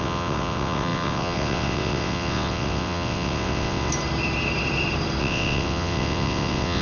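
Heavy machinery's engine running steadily, with a thin steady whine above it and two short high beeps about four and five seconds in.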